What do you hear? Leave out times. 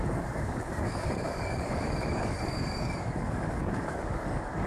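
DR1A diesel multiple unit running along the line, with steady rumble from wheels and running gear and irregular clicks and knocks from the rails.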